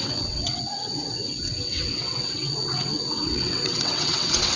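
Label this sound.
leaves rustling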